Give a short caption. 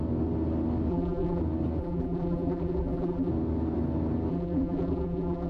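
Airbus A320-232's IAE V2500 turbofan engines heard from inside the cabin over the wing while airborne after takeoff: a loud, steady drone with several humming tones and a deep hum underneath.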